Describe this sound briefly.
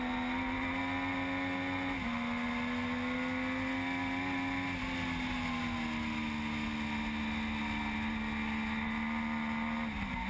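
Triumph Daytona 675 inline-three engine running hard at racing speed, heard from a bike-mounted camera with steady wind rush. The engine note climbs and falls several times as the rider shifts and brakes through the corners of the lap.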